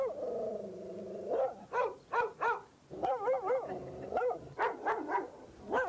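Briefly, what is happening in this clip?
Dogs barking in quick, irregular volleys.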